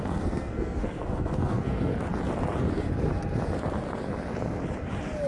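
Wind buffeting the microphone over the rumble of a Onewheel electric board rolling fast down a rough dirt trail. Near the end, a loud short whine falls in pitch.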